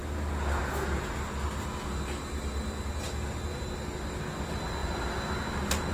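Cabin noise on the upper deck of a Wright Electroliner battery-electric double-decker bus in motion: a steady low rumble with a faint steady high whine over it, and a few light clicks.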